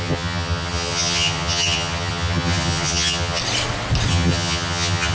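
Fine hand file drawn across the edge of a steel plate in light, uneven scraping strokes, deburring the edges. A steady low hum runs underneath.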